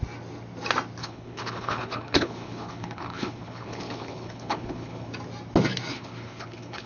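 Sheet of paper being handled and smoothed over a surface grinder's magnetic chuck: faint rustling and scraping with a few light clicks and taps. Near the end a scratchy hiss begins as a utility knife starts slicing the paper.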